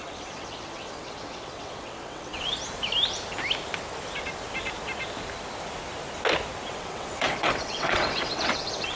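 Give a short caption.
Small birds chirping and singing in the background.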